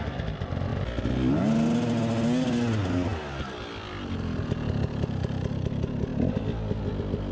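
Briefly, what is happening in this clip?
Enduro motorcycle engine revving.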